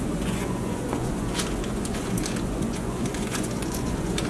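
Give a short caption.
Handling noise as a nubuck boot is turned over in a cardboard box.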